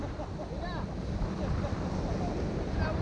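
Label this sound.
wind and surf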